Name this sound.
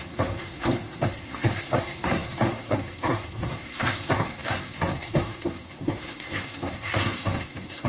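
stirring pan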